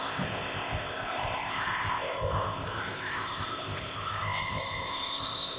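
A busy volleyball gym: many voices and shouts from players and spectators, with volleyballs being hit and bouncing on the court floor, all echoing in the large hall.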